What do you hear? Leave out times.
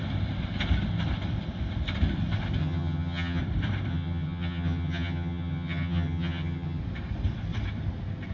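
John Deere 7930 tractor running with a Krone big square baler at work, the baler knocking over and over as it packs straw.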